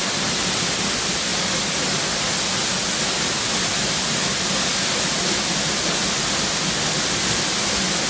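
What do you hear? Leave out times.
Hossawa Falls, a tall waterfall in high flow after rain, pouring into its plunge pool: a loud, steady, even rush of water.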